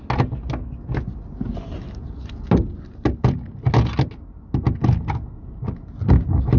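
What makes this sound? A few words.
cordless drill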